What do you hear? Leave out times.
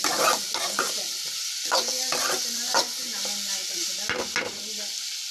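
Diced carrots sizzling in oil in a metal kadai while a metal ladle stirs them.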